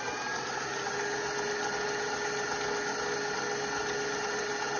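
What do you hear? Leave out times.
Electric stand mixer beating wet cookie dough in a stainless steel bowl: a steady motor whine with the paddle churning.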